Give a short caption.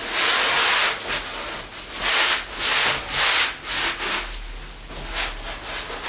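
Paintbrush scrubbing acrylic paint across a large canvas.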